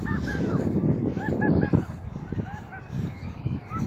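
Birds giving runs of short, repeated calls in several clusters, over a loud low rumble of wind on the microphone.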